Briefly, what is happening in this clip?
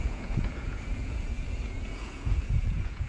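Wind buffeting the microphone of a GoPro on a moving mountain biker, with tyres rolling on a dirt trail and a few sharp rattles of the bike over rough ground.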